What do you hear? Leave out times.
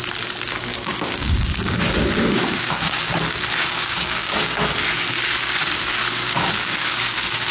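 Rice sizzling as it fries in a nonstick pan, with a metal spoon scraping and clicking against the pan as it is stirred.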